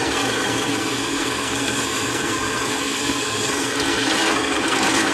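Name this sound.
drill press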